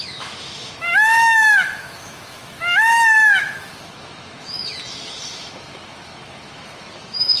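Indian peafowl (peacock) giving two loud, drawn-out calls a little under two seconds apart, each rising then falling in pitch.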